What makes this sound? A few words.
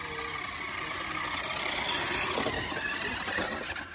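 RC car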